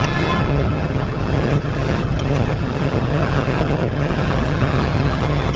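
Wind buffeting the microphone over the steady sound of passing road traffic. A faint, distant fire-truck air horn sounds steady tones that fade out about half a second in.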